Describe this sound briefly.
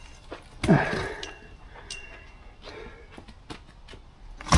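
Scattered metallic clinks and knocks of camp gear being handled, some with a short ring.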